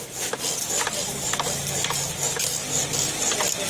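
Bow lathe turning a small piece of wood: the bow string spins the work back and forth while a hand-held chisel scrapes and cuts it, a rasping scrape in short repeated strokes about two a second.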